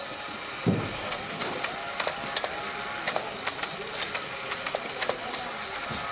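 Battery-operated 1950s bartender toy running: its small motor whirs while the arm shakes the metal cocktail shaker, with irregular clicks and rattles from the tin mechanism. A dull thump about a second in.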